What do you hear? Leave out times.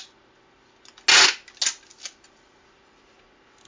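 Hands tearing open and handling trading-card packaging.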